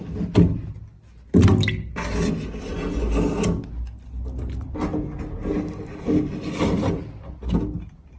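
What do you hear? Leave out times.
Metal scraper blade scraping thick built-up candle wax off the rims of wax vats, in a run of uneven scrapes.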